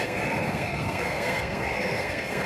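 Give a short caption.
Inline skate wheels rolling over asphalt: a steady, gritty rolling noise that rises and falls a little with the skating strides.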